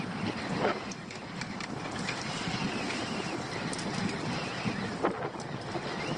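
Wind buffeting the microphone over choppy sea, with water slapping around a small open boat, and a few knocks and rattles as a crab pot is handled.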